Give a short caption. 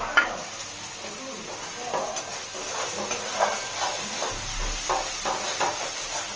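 Metal spoon stirring a thin masala gravy in a metal pot, scraping and clinking against the pot, over a steady sizzle from the cooking masala.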